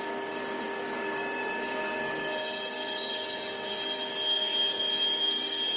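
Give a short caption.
CNC router spindle whining steadily while the bit mills pockets into a hardwood board.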